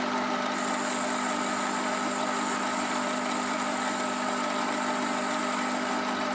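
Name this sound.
lathe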